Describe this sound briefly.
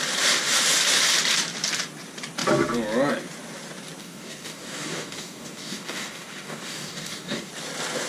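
Packing tape being slit and peeled off a long cardboard shipping box, with scattered scrapes, crinkles and clicks of cardboard and tape.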